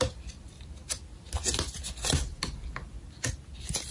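Tarot cards being handled: a scattering of faint, short clicks and soft card flicks, the loudest a little past the middle.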